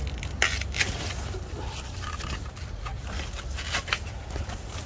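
Mint plants being handled and picked: irregular sharp snaps and rustling of stems and leaves, several in a row, over a steady low hum.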